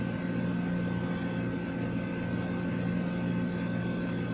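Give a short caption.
A steady low hum with a few constant tones above it, unchanging throughout.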